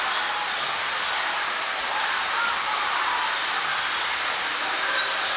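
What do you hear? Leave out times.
Electric bumper cars running on a metal-floored rink: a steady hissing rumble of motors, wheels and the overhead pole pickups on the ceiling grid, with one brief sharp knock late on.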